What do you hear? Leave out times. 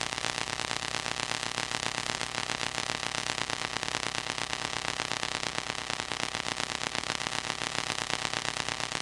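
Steady hiss with a faint hum and nothing else: the noise floor of a silent home movie's transfer.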